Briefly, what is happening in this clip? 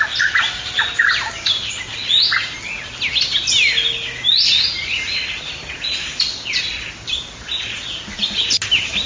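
A chorus of wild birds calling.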